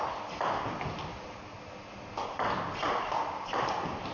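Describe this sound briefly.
Table tennis ball clicking as it bounces on the table and is struck by the rubber of a racket in backhand pushes off short balls.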